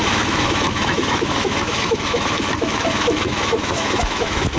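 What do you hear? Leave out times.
Homemade jaw crusher running under a small engine, its swinging jaw working in a fast, even rhythm as it grinds and cracks chunks of concrete between the jaw plates, with an occasional sharper crack.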